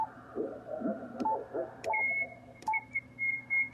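Muffled sideband voices from the 40 m band coming through the Yaesu FTdx5000MP's speaker, with five short beeps from the radio as the Shift control is stepped. About halfway in, a steady high-pitched whistle of interference comes in and holds.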